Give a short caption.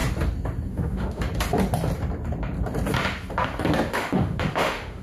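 Irregular plastic knocks, clicks and rustling as a power cord is fitted into the back of an Epson ET-15000 printer and the printer's casing is handled.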